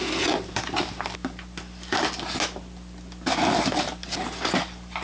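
Packing tape on a cardboard shipping box being slit with a small blade and the flaps worked open: irregular scraping, ripping and crinkling in several bursts, with a few sharp clicks.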